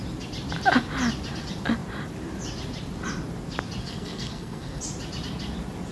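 Short, high animal chirps scattered through, with a louder falling call about half a second in.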